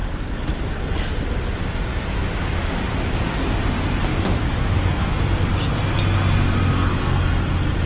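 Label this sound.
road traffic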